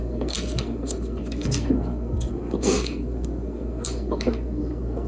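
Close-miked chewing of food with the mouth closed: soft, irregular clicks and crackles every second or so.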